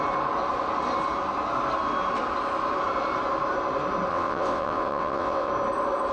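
Radio-controlled scale model trucks and construction machines running: a steady whine of small electric motors and gearing.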